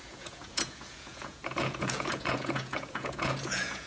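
Steel gears, shafts and shift forks of a Honda B-series five-speed transmission clicking and clinking against each other as the gear stacks are worked around to seat them in the case. Sharp metallic clicks come one after another, the loudest a little under two seconds in and about three and a half seconds in.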